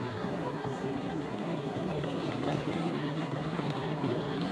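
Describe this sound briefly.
Steady outdoor background noise: an even, low rushing hum with gentle swells and no distinct events.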